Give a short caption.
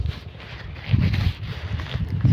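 Footsteps on dry, cloddy field soil: a few irregular, dull steps with some rustle.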